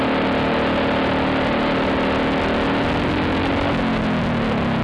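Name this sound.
kart engine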